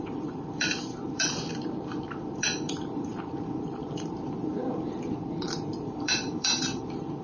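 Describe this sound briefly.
A metal spoon clinking and scraping against a plate now and then while someone eats, about twenty sharp clicks at irregular intervals, some in quick pairs. A faint steady hum lies underneath.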